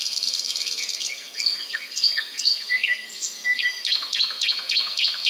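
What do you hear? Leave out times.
Birds chirping and calling: many short high chirps, quick down-slurred notes and fast trills that overlap one another, with a few brief buzzy notes.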